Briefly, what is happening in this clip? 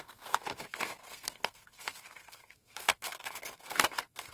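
Brown kraft wrapping paper rustling and crinkling as it is handled and folded, with the peel and tear of double-sided tape and small sharp clicks. The sounds come in irregular bursts with short pauses between them.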